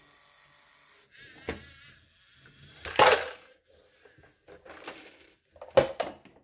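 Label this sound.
plastic pieces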